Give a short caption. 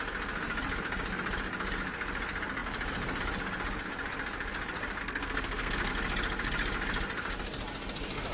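A motor running steadily and loudly.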